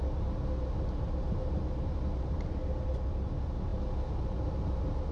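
Steady cabin noise of a Cessna 170 descending with the power pulled back and full flaps: the engine and propeller at low power droning low under the rush of air past the cabin, with a faint steady hum.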